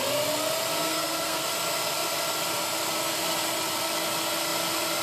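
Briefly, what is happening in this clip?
Electric motorcycle roller starter switched on with its foot switch.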